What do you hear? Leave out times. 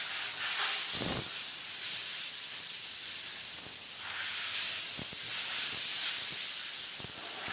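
Compressed-air gravity-feed spray gun hissing steadily as it sprays a coating onto a motorcycle fuel tank.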